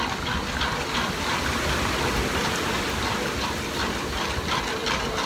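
A metal spatula stirring and scraping a thick, wet mixture in an aluminium pan, giving a steady stream of small, irregular wet clicks and scrapes.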